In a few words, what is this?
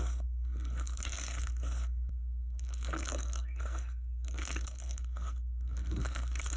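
slime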